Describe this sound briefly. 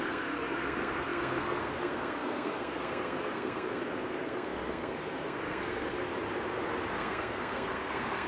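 Boeing 737-800 freighter's CFM56 turbofan engines at taxi power: a steady hissing rush with a low, even hum.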